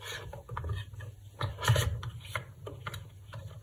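Hands handling a cardboard phone box and its packed accessories: soft rubbing and scraping of packaging with a few light knocks, the strongest about two seconds in.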